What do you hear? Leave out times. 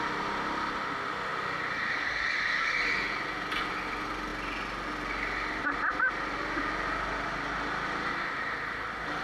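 Go-kart engines running steadily on track.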